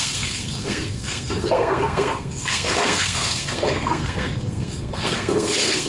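Water splashing over a motor scooter as it is washed, in several gushes a second or so apart that spatter onto the bodywork and the wet tiled floor.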